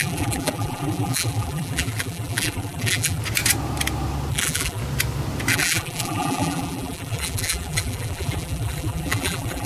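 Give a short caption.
Irregular sharp clicks, taps and light scrapes of a thin steel punch working against small metal parts and the plastic body of a model passenger car. A faint low hum sits under the first two-thirds.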